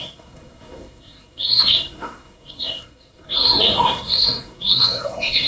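Caged canaries chirping in short, sharp bursts of high notes, about five bursts.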